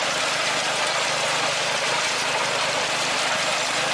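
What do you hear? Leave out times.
Garden tractor engine running steadily under load, driving a PTO-powered rear rotary tiller that churns through garden soil: an even, dense mechanical noise over the engine's steady note, unchanging throughout.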